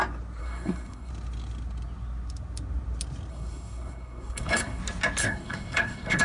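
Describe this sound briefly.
Socket ratchet wrench clicking in quick runs, with metal clinks of socket and bolt, as the rear shock absorber's mounting bolts are loosened.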